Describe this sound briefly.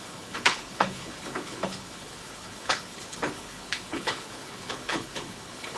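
Small sharp clicks and taps, a dozen or more at irregular intervals, from a soldering iron and small parts being handled.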